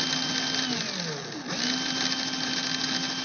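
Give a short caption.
Electric drive of a homemade RC truck chassis spinning its drive shaft and gears, a whine with gear noise.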